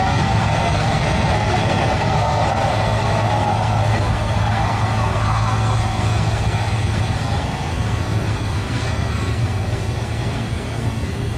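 A passing train's running noise slowly fading as it moves away, over a steady low hum.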